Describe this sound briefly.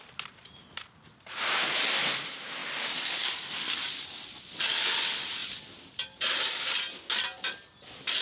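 Building-site work sounds.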